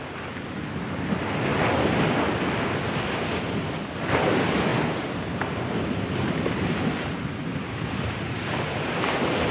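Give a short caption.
Small waves breaking at the shore of a sandy beach and washing up and back over the sand.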